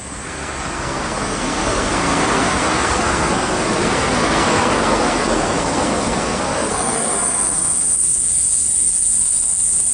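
A passing vehicle's rush of noise rises and fades over about seven seconds. About six and a half seconds in, a steady high-pitched drone of insects starts and continues.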